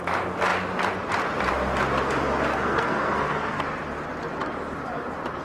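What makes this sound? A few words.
audience applause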